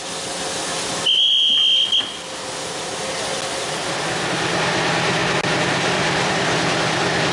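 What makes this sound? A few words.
diesel locomotive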